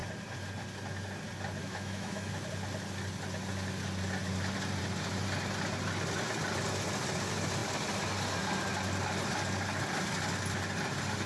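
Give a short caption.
Kubota 70 Plus rice combine harvester running steadily while cutting rice, a deep engine hum with machinery clatter on top, growing louder as the machine comes closer.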